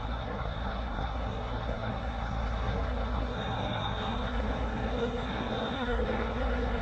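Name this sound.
tractor engine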